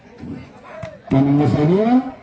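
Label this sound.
male voice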